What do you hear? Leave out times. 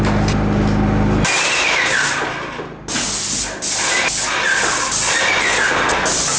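Paint spray gun spraying wall paint in repeated hissing bursts as the trigger is pulled and released.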